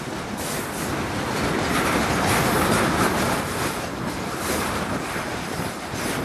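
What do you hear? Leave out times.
Freight train of railway tank cars rolling past at close range, its wheels clattering over the rail joints above a steady rumble.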